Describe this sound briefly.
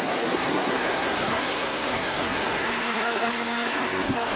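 Heavy storm surf from a hurricane crashing and rushing up the beach, mixed with strong wind buffeting the microphone.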